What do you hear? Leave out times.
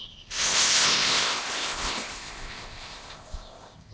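Three clip-on fireworks igniters firing together off a single cue and lighting short pieces of green fuse.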